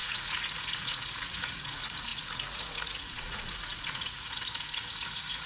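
Chopped onion and green capsicum sizzling as they go into hot oil with garlic in a nonstick pot: a steady crackle of frying with many small pops.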